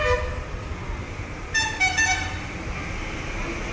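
Street traffic noise with a vehicle horn: one short toot near the start, then a quick run of about three toots about two seconds in.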